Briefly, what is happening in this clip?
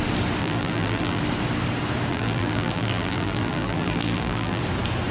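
Heavy rain falling onto a wet, puddled pavement: a steady hiss with scattered sharp ticks of single drops landing.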